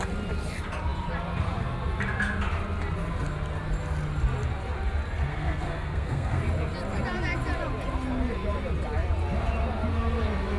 Peace Memorial Park, Taiwan - Memorial Day rally
228 rally to commemorate the anniversary event .Sunny afternoon
Please turn up the volume a little
Binaural recordings, Sony PCM D100 + Soundman OKM II